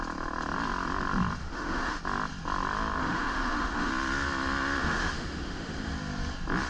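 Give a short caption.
Off-road dirt bike engine revving up and down as it is ridden over a rocky trail, with frequent knocks and rattles from the bike bouncing over rocks.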